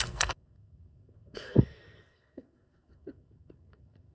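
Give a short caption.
Cats lapping milk from a bowl.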